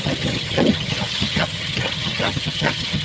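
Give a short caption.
Salted squid and sliced green and red chilies sizzling in hot oil in a stone-coated wok, with a spatula stirring and scraping the pan in many short strokes.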